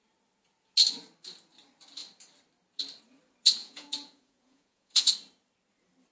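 Plastic bottle cap clattering and skittering across a tiled floor as kittens bat it: a string of sharp, irregular clicks and taps, the loudest about half a second in, near three and a half seconds in and past four and a half seconds in.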